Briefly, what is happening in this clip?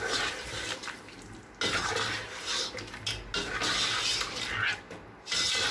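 Black slotted spoon stirring mutton chops through a thick yogurt-and-onion gravy in a nonstick wok, in uneven scraping and squelching strokes against the pan.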